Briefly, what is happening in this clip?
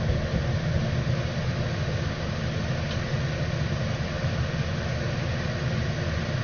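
A plastic portable toilet being handled and set in place.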